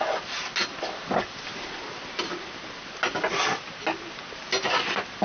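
Metal ladle stirring in a metal cooking pot over a wood fire, giving scattered sharp clicks and scrapes, about seven in all.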